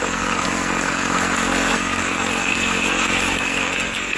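Small radio-controlled model diesel locomotive running along garden-railway track toward the camera, giving a steady engine-like drone that fades a little near the end.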